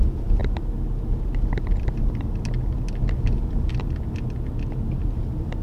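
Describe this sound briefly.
Steady low rumble of a Honda car's engine and tyres heard from inside the cabin while driving, with a few faint light clicks in the later part.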